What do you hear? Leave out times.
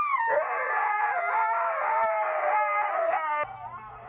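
Two huskies howling together in long, wavering howls that glide up and down in pitch.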